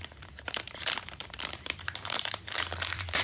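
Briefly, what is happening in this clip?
Clear plastic zip-lock bags crinkling and rustling as hands open them and handle the parts inside. The rustle comes in irregular bursts.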